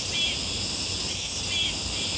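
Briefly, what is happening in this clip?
Summer insect chorus.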